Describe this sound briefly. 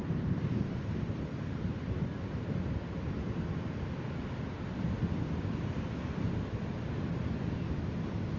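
Ocean surf breaking on a beach, a steady rush of waves, with wind buffeting the microphone.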